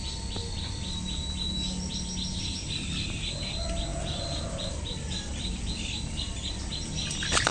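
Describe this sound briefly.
Garden ambience: a rapid, steady train of high-pitched chirps runs throughout, with a couple of lower bird calls and a few sharp clicks from handling.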